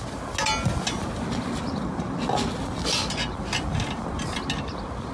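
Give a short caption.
A few scattered light metallic clinks and taps from a hacksaw blade and a thin stainless steel sheet.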